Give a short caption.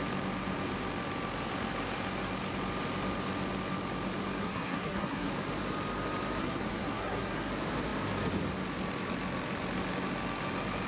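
Al Ghazi tractor engine running steadily under load, driving a wheat thresher, with a steady high whine over the engine noise.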